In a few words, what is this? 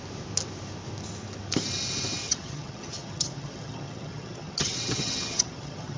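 electric screwdriver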